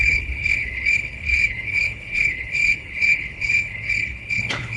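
A steady high-pitched chirping tone that pulses about two or three times a second, with a single knock near the end.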